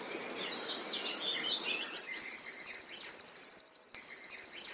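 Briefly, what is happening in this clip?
Birdsong.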